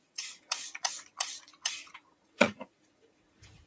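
A paper towel wiping wet ink off a plastic stencil: a quick run of short rubbing strokes, then one sharp tap about two and a half seconds in as the stencil knocks against the work surface.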